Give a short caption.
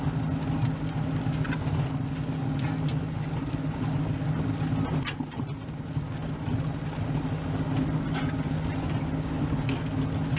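New Holland TN70 tractor's diesel engine running steadily under load as it pulls a disc harrow through weeds and corn stubble, with the clatter and rattle of the disc gangs and frame.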